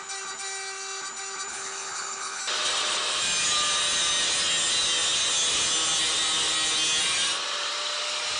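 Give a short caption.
A Dremel rotary tool whines as it grinds at the welds inside a steel scooter expansion chamber.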